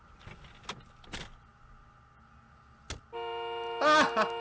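Car horn blaring steadily for nearly two seconds, starting about three seconds in, with a loud voice over it near the end. A few sharp knocks come before it.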